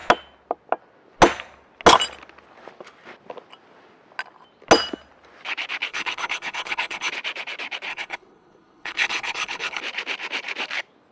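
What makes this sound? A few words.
sandpaper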